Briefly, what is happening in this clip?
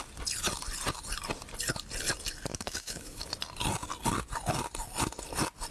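Ice set with basil seeds being bitten and chewed: dense, rapid crunching and crackling of ice in the mouth, without pause.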